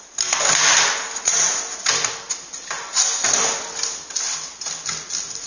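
Casing of a Nortel BCM50 unit being handled: the cover pressed down into place, then the unit turned over and set on the table, giving a run of clicks, scrapes and knocks.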